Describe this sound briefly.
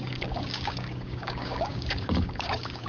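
Kayak on the water: light splashing and dripping of water around the hull.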